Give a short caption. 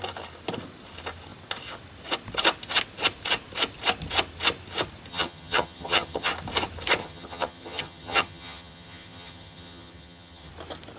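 Hand ratchet clicking in three long runs of quick, even clicks, driving in the top-mount bolts of a rear strut.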